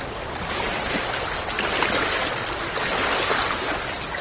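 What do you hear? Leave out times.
Gentle sea waves washing in.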